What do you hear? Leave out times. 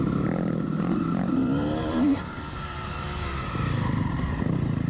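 Honda CR250R's two-stroke single-cylinder engine being ridden hard, the revs rising and falling continuously.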